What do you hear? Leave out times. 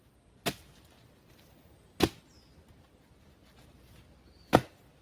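Three separate sharp chopping blows on wood, spaced well apart, the last the loudest.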